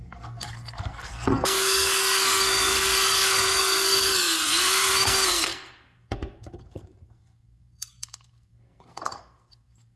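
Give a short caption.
Small metal flashlight parts handled and clicked together.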